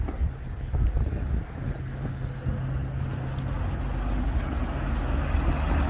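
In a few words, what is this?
footsteps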